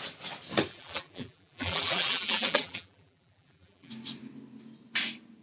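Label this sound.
packing material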